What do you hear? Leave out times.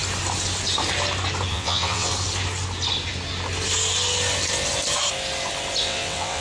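Water splashing in a plastic basin as plastic toy trucks are handled in it.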